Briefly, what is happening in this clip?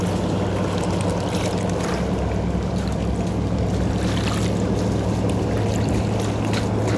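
A steady low motor hum, like a boat engine, over lake water lapping and splashing.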